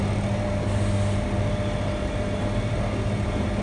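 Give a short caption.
Primus RS16 front-loading washing machine running a wash, its drum tumbling wet clothes, with a steady motor hum.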